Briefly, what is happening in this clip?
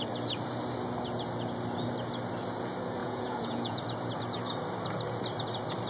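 Four-to-five-week-old chicks peeping.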